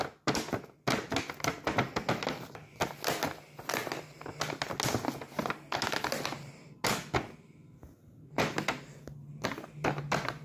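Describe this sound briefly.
Fingers handling and tapping the clear plastic window of a doll's box: rapid, irregular clicks and crackles of the plastic.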